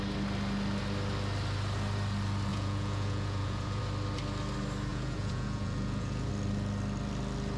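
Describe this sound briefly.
Zero-turn riding mower's engine running steadily under mowing load.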